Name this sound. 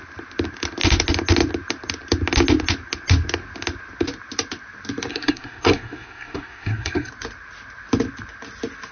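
knocking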